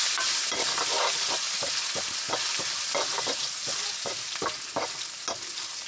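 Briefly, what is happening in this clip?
Chicken pieces frying in oil in a black iron wok, with a steady sizzle. A metal ladle stirring against the pan makes frequent sharp clinks and scrapes over the sizzle.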